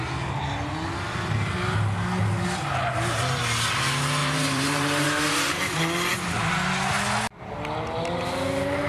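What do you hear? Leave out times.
Drift cars sliding round the circuit, their engines revving up and down over tyre squeal.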